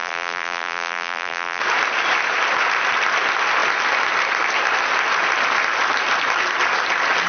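Audience applauding: a dense, steady clatter of many hands clapping at an even level.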